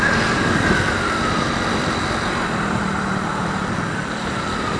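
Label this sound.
siren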